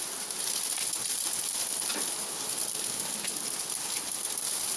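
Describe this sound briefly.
Prime ribeye steak sizzling on a grill over oak embers, a steady hiss with small crackles and pops.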